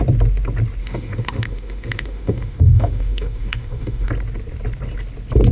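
Sounds of a kayak on choppy water: low wind buffeting the camera microphone and water lapping on the hull, with scattered small taps and louder knocks about two and a half seconds in and near the end.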